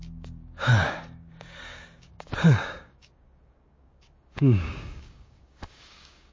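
A man sighing heavily three times, each a long breathy exhale that falls in pitch.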